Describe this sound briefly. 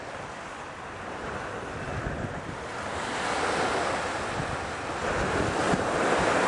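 Small waves breaking and washing up a sandy beach.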